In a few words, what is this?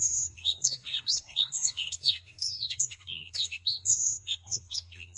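canary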